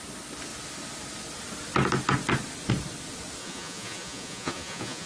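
A quick run of about five sharp knocks about two seconds in, then two faint ticks, over a steady low hiss. The knocks come from handling the media player against a desk.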